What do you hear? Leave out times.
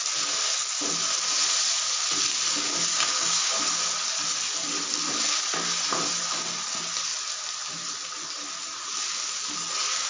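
Onions and garlic-ginger paste frying in hot oil in a pot.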